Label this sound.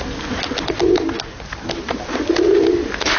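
pigeon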